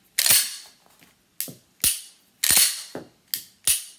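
Semi-automatic pistol's slide being racked again and again, about eight sharp metallic clacks, some in quick pairs, cycling and ejecting dummy training rounds from the chamber.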